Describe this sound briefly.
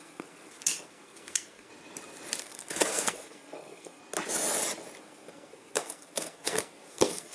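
Hands handling a taped cardboard box: irregular taps, knocks and rubs on the cardboard.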